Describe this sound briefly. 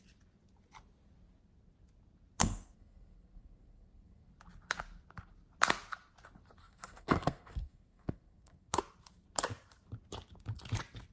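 Glossy slime being stretched, folded and squeezed by hand, giving irregular runs of sticky clicks, crackles and small pops, with a few louder snaps among them.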